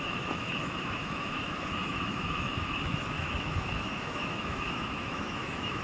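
Steady chorus of night insects: a continuous high buzzing that holds the same two pitches without a break, with one faint click about half a second in.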